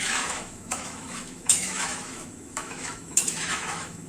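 Metal spatula scraping and clinking against a kadai, in strokes about once a second, as powdered milk is stirred into simmering milk.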